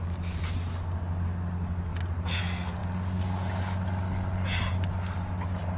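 A fishing boat's motor running with a steady low hum, with a few short hisses over it about two and a half seconds and five seconds in.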